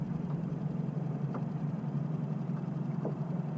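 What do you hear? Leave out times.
Boat's outboard motor idling at low speed, a steady low hum, with a few faint ticks over it.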